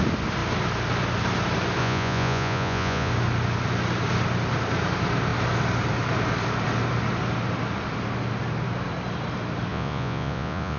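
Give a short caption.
A motor boat's engine running steadily under way, a constant low hum.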